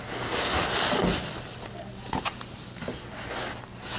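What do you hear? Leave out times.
Soft handling noise of paperback comic books and their packaging being moved on a desk: light rustling and scattered clicks.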